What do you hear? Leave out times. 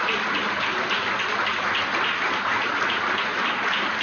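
Audience applauding steadily, an ovation at the close of a keynote speech.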